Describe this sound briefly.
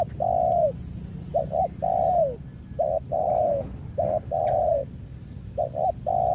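Spotted dove (tekukur) cooing over and over in short phrases of two or three notes, with brief pauses between phrases. Faint chirps of small birds sound behind it.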